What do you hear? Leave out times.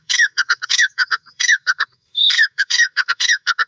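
Grey francolin (teetar) calling loudly.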